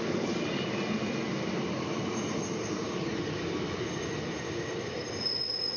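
Double-deck electric commuter train running steadily past along the platform, its wheels and running gear making a continuous rolling noise. A thin high-pitched squeal comes in about halfway through and grows stronger near the end.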